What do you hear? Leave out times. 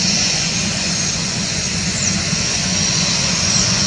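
Boeing 737 twin jet engines running at low taxi power: a steady low rumble with a thin high whine.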